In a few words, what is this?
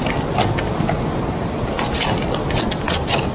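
fish handling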